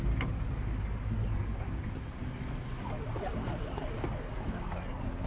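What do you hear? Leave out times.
Steady low rumble of street traffic and a vehicle engine.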